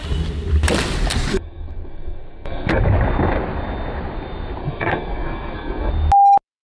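DJI F450 quadcopter crashing: a series of sharp crashes and knocks as it hits hard ground and tumbles, the first about half a second in and the last about four and a half seconds in. A short high beep sounds near the end, followed by a moment of silence.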